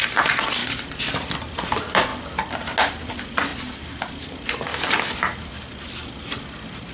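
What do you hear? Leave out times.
A plastic Blu-ray case being handled.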